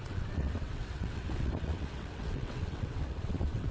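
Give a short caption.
Strong wind buffeting the microphone in gusts.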